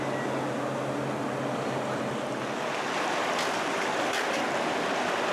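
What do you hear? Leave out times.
Boat engine running steadily with water rushing along the hull, heard from on board.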